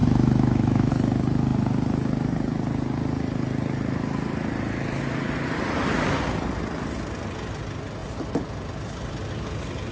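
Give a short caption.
Motor-vehicle engines running on a road with traffic noise, heard from a moving vehicle.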